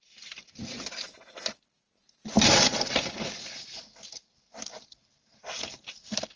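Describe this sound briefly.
Hedgehog scuffling and rustling over newspaper inside a plastic feeding box, in irregular bursts.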